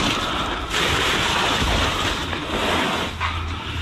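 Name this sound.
plastic bag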